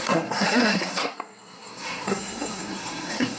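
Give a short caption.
Aluminium tube cake pan and wire cooling rack knocking and clattering as a large sponge cake is turned out of the pan: a string of separate sharp knocks with some rubbing between them.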